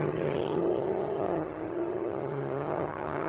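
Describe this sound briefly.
A sports car accelerating hard away.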